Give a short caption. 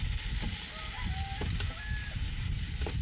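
Live land crabs dropped one at a time into a hot pot of sautéing garlic, ginger and onion.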